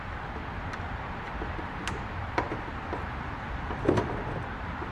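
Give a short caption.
A few light clicks and knocks of a Kenmore 148.12070 sewing machine head shifting against its wooden cabinet as it is worked down onto the hinge pins.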